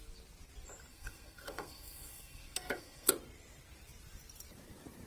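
Scattered metal clicks and light knocks as a power tiller's fan-belt tension pulley is handled and seated onto its mounting on the engine, with two sharper clicks about three seconds in.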